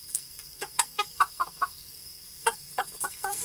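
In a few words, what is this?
chicken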